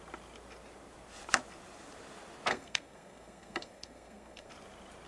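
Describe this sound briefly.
Irregular sharp metallic clicks and clinks of a wrench and hydraulic hose fittings being worked on a forestry crane's link during a hose change.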